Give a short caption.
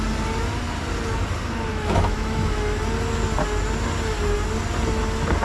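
Cat M317F wheeled excavator working, its diesel engine and hydraulics running with a steady pitched drone that repeatedly dips and recovers as the hydraulics take load. A few sharp knocks come through.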